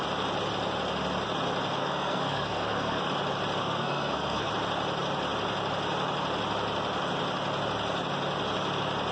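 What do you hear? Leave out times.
Allis-Chalmers CA tractor's four-cylinder engine running steadily at idle, driving the hydraulic pump as the lift is worked.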